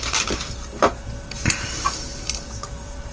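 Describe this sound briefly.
Handling noise as a circuit board is turned over inside a metal chassis: a few sharp clicks and knocks.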